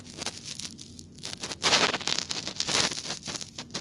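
Rustling, crackling noise with scattered clicks, swelling twice about two and three seconds in.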